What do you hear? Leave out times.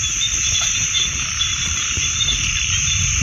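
A dense chorus of frogs calling, many calls overlapping without pause, with a steady high trill above them.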